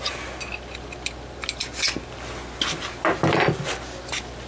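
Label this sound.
hex keys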